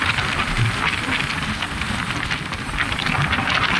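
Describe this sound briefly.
Wind rushing over the microphone of a moving motor scooter, with a rumble of engine and road noise underneath.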